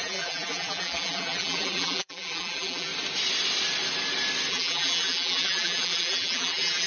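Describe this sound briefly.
Industrial metal shredder running steadily.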